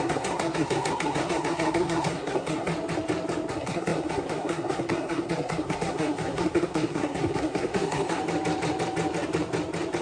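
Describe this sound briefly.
CNY portable computerized embroidery machine stitching a design on a test run after servicing.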